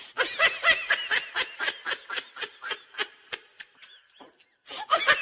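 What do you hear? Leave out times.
High-pitched laughter in three bursts of quick ha-ha pulses.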